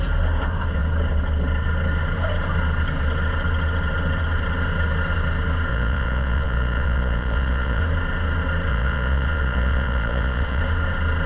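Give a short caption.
Ministock race car's engine idling, a steady loud rumble heard from inside the open cockpit.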